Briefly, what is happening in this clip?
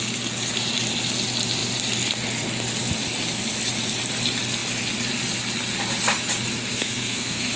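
Sliced steak and vegetables sizzling in a cast-iron skillet, a steady frying hiss over a low steady hum. One short click late on.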